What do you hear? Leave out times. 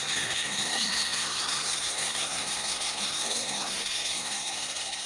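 Live-steam garden-railway locomotive running on the track.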